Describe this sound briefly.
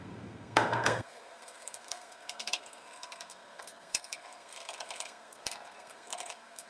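Screwdriver turning out the small screws of an Asus X441U laptop's plastic bottom cover, with many small clicks and light metallic clinks as the tiny screws are set down.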